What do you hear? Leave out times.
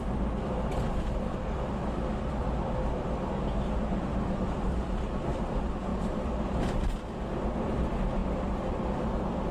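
Steady engine drone and road noise heard inside a moving bus's cabin at speed.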